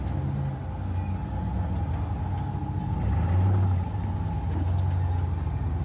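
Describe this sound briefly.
Rock crawler buggy's engine running under load as it crawls over boulders, revving up and easing off repeatedly so its pitch rises and falls.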